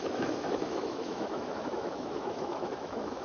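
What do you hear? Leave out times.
Snowboards sliding and scraping over packed snow: a steady scraping noise with a few sharper scrapes along the way.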